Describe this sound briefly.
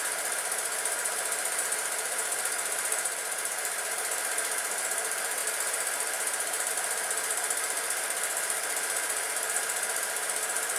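Film projector running steadily, a continuous mechanical clatter from the shutter and film advance.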